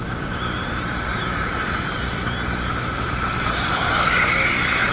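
Battery-powered hobby-grade RC cars running at speed, their electric motors and drivetrains giving a steady high whine that grows louder around three and a half to four and a half seconds in as they come closer.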